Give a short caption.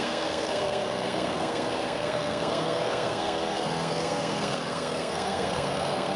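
A steady stream of small 50 cc two-stroke mopeds riding past one after another, their many engines buzzing and overlapping continuously with shifting pitches as each passes.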